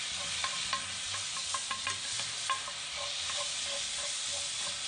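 Ground beef sizzling as it browns in a hot cast iron skillet, stirred with a wooden spoon: a steady frying hiss with scattered clicks and scrapes of the spoon against the pan, one sharper knock about two and a half seconds in.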